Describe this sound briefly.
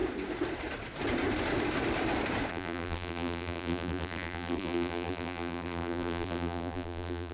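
Domestic pigeons cooing in a loft, the low calls coming in repeated bouts.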